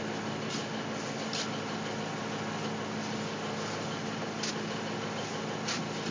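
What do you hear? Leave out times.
A fishing boat's engine running steadily, with a few sharp clicks and knocks scattered through.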